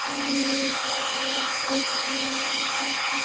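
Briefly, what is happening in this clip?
A handheld rotary tool with a sanding drum spins up to a high whine and grinds the steel near the tang of a yanagiba sashimi knife, its pitch wavering as the drum loads against the metal.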